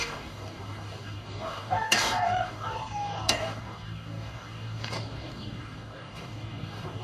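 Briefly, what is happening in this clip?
Metal spatula clanking and scraping against a metal wok as a stir-fry of chives, tofu, shrimp and pork is tossed.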